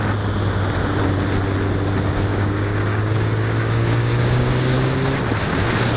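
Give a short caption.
Suzuki Bandit's inline-four engine pulling through the gears.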